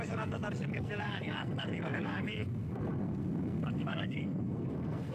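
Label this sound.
speech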